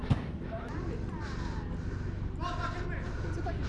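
Distant shouting and calling of players across an outdoor football pitch, heard faintly, with a single sharp knock shortly after the start.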